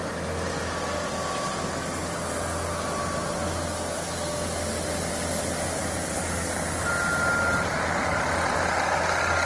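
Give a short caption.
Compact track loader's diesel engine running steadily under load, with the short beeps of its backup alarm sounding a few times.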